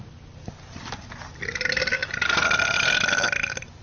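A man's loud, drawn-out belch lasting about two seconds, starting a little over one and a half seconds in.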